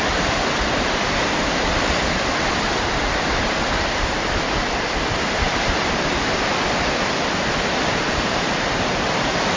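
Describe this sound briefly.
Rough surf breaking and washing over a rocky shoreline.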